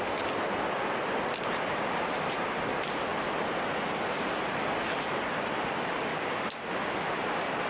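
Trekking pole tips and boots clicking on granite trail rocks, a sharp tick every second or so, over a steady rushing noise.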